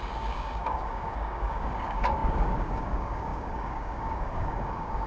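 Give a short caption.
Wind rumbling on the microphone and tyre and road noise from a road bike being ridden, with a thin steady high tone underneath.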